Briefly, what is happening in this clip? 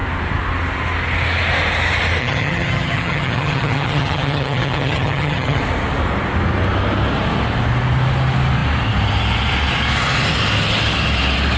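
Road traffic.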